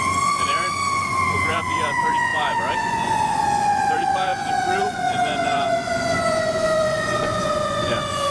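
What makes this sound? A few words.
siren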